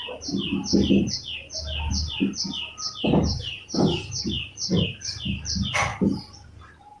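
A bird chirping in a quick, even series, a bit over two chirps a second, stopping about five and a half seconds in. Under it are faint strokes of a marker writing on a whiteboard.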